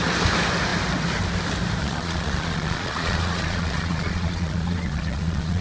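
Low, steady hum of the cruise ship Mein Schiff 3 under way, carried across the water, over a constant wash of wind and water noise.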